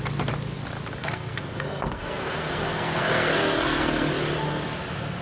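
Street traffic: an engine hums steadily, and a passing motorbike swells up, loudest about three seconds in. There are a few sharp clicks, the strongest just under two seconds in.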